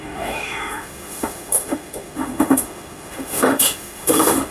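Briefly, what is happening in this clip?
Metal cutlery clinking in a plastic utensil holder as a kitchen knife is pulled out, with sharp clicks.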